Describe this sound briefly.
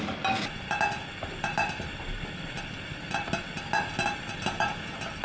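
A spatula stirring and scraping a thick, gelled cassava-starch mixture in a glass bowl, with many light taps and clinks against the glass that ring briefly. There are a few short stretches of hiss.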